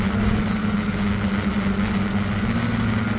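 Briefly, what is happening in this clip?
SK450KK2 quadcopter's electric motors and propellers running in flight, a steady multi-tone hum over a rush of air, its pitch stepping up and down now and then as the throttle changes.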